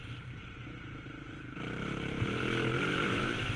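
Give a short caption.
Dirt bike engine heard on board from a helmet camera on a motocross track, revving up and dropping back again and again through the corners and straights.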